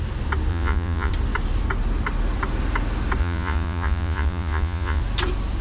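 Mercedes-Benz Actros truck cab: the turn-signal indicator ticking about three times a second over the steady low drone of the diesel engine, the ticking stopping about five seconds in, followed by one sharp click.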